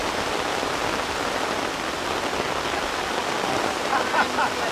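Heavy rain falling steadily in an even hiss and patter. A brief pitched sound comes about four seconds in.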